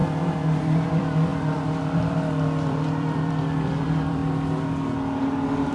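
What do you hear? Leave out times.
Off-road 4x4 engines running steadily, while an engine revs up and down again and again over them.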